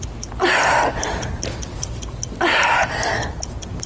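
A woman breathing out hard from exertion, twice, about two seconds apart, one breath per sit-up repetition. A faint, fast, even ticking runs underneath.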